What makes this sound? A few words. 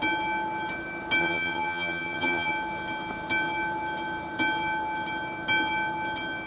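crossing bell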